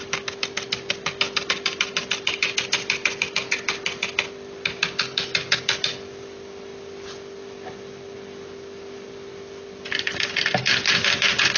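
Paintbrush dabbing paint onto paper in quick taps, about eight a second, in runs with a pause of a few seconds near the middle, as leaves are stippled onto a tree crown. A faint steady hum runs underneath.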